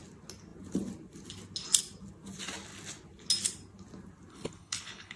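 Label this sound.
metal tools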